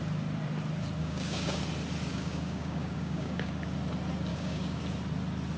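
A steady low mechanical hum, with a few faint ticks and a brief soft hiss about one and a half seconds in.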